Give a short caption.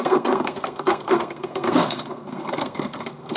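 Plastic clicks and knocks as the Epson L3110 inkjet printer's housing is handled and pressed back together.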